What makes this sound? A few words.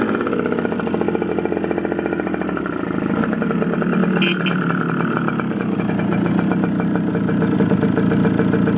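motorcycle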